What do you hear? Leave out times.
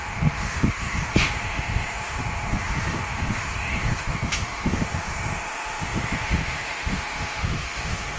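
Electric hair clipper running with a steady hum as it cuts short hair, with an irregular low rumble underneath.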